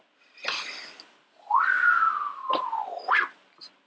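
A man's high-pitched, drawn-out whimper that jumps up and then falls slowly in pitch, after a short breathy puff. Two sharp mouth clicks come near the end, the second the loudest sound.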